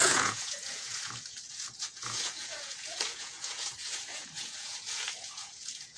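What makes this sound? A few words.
tissue paper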